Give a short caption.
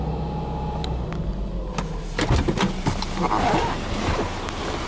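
Subaru Impreza Anesis 2.0i-S flat-four boxer engine.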